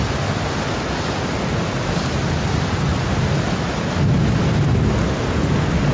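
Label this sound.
rain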